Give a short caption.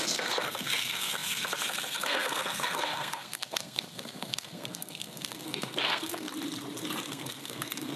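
Sausages sizzling and spitting in hot oil in an aluminium mess tin over a wood campfire, a steady hiss full of small pops.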